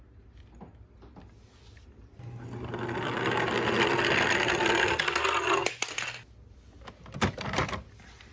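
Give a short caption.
Toy vehicles clicking and clinking against each other as they are handled in a cardboard box.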